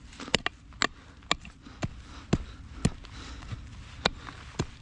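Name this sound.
knocking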